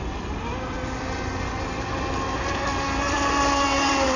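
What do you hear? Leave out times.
Water-cooled brushless outrunner motor of an X-Blaze RC speedboat whining at speed while the fibreglass hull skims the water, with hissing spray.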